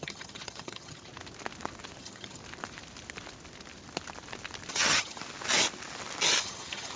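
Footsteps crunching in snow: three evenly spaced steps in the last few seconds, over faint scattered ticking and crackling.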